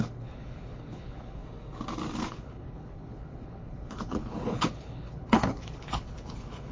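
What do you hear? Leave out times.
Hands handling a cardboard box on a tabletop: scattered rustles, taps and light knocks.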